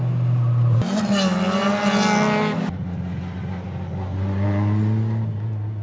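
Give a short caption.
Sports car engine accelerating and revving.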